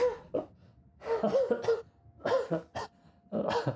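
A man laughing in four short bursts.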